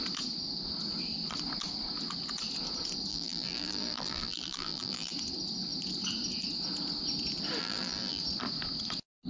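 Steady high-pitched chorus of insects trilling in the woods, with scattered sharp clicks over it. The sound drops out for a moment near the end.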